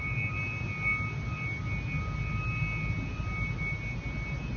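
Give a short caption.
A pair of hand-held tuning forks ringing together, a few steady high pure tones that slowly fade, with a faint low hum beneath.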